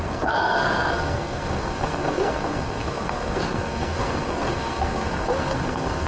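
Steady rush of river current flowing past. About half a second in comes a brief high squeak with a few stacked tones, and a few faint ticks follow.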